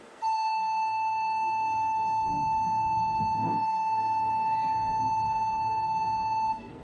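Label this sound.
electric train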